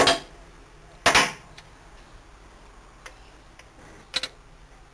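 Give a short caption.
Sharp metallic clunks from an old turret lathe's gearbox as its shift levers are worked and the sliding gears knock into place.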